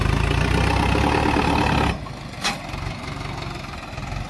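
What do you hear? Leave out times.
Sonalika DI 750 tractor's diesel engine labouring under load as the tractor climbs a steep sandy slope.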